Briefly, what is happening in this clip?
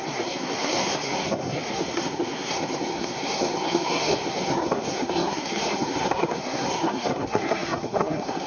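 AgustaWestland Merlin three-engine helicopter running, its turbines and rotor making a steady, loud noise with a constant hum.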